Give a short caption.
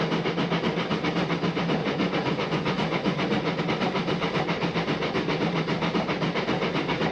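Narrow-gauge steam locomotive running along the line: a steady hiss of steam over the rumble of the train on the rails.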